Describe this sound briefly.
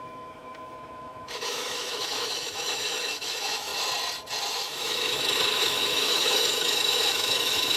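A wood lathe spins a stack of walnut wheel blanks while an Easy Wood Tools carbide cutter takes light passes across them, making a steady scraping hiss.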